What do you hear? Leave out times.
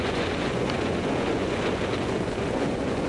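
Steady wind rushing over the microphone of a paraglider pilot's camera in flight, an even rushing noise with no breaks.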